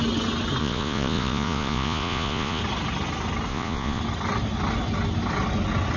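Scania P360 truck's diesel engine idling steadily.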